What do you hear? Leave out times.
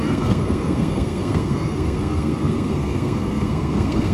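Bombardier R142 subway car running between stations, heard from inside: a steady low rumble of wheels on rail.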